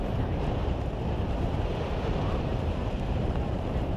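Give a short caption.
Steady rush of wind on the microphone on the deck of a boat at sea, with the boat's engine running underneath.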